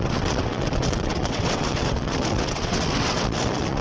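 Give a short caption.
Storm-force wind buffeting the microphone: a loud, continuous rush that swells and eases a little, with brief lulls. Heavy surf breaking on the rocky shore lies beneath it.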